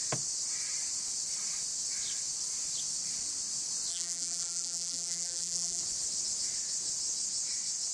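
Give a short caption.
Steady, high-pitched insect chorus, with a few scattered sharp knocks and faint short chirps.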